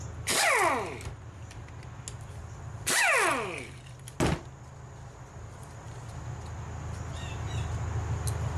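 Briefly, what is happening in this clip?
Small electric power tool run in four short bursts, its pitch falling each time as the motor spins down.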